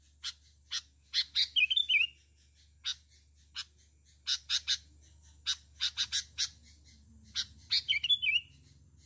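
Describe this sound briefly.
Sooty-headed bulbul (kutilang) calling over and over: runs of short, sharp chirps with a few falling, warbled phrases in between. This is the bird's calling to draw in other bulbuls.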